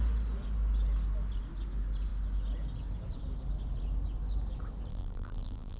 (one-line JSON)
{"title": "Schopenhauerstraße, Weimar, Germany - Man and Nature", "date": "2020-07-23 16:25:00", "description": "*Listen with headphones for best acoustic results.\nAn acoustic demonstration of urban design and planning involving natural installations. This place has been designed with tress on the periphery with dotted trees and quadratic floral-scapes in the forecourt which makes it noticeably vibrant with bird life.\nMajor city arrivals and transits take place here. Stereo field is vivid and easily distinguishable.\nRecording and monitoring gear: Zoom F4 Field Recorder, LOM MikroUsi Pro, Beyerdynamic DT 770 PRO/ DT 1990 PRO.", "latitude": "50.99", "longitude": "11.33", "altitude": "237", "timezone": "Europe/Berlin"}